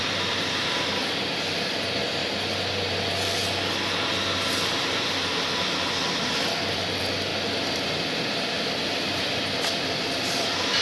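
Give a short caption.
Pulverizer grinding machine running steadily.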